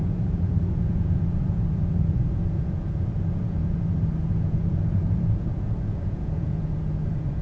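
Steady low road and engine rumble of a car driving at highway speed, heard from inside the cabin, growing a little louder near the end.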